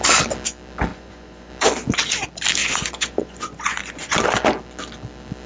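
Hand balloon pump pushing air into a red 260 twisting balloon with quick strokes, about three a second, which stop about half a second in. Then a few brief rubbery rustles as the inflated balloon is taken off the pump and handled.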